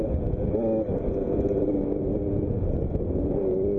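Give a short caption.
A motocross bike's engine running.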